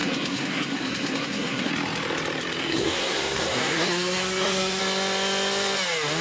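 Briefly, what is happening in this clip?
Two-stroke chainsaw at full throttle, cutting into a log with a freshly ground 15-degree chain.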